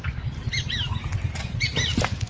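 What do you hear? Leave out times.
Rustling and light clicking of a cast net and its chain of sinkers being handled, over a steady low rumble.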